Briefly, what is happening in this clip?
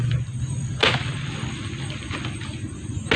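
Machete blade chopping into a dug-up taro corm and its roots: three sharp chops, with a lighter knock between the last two.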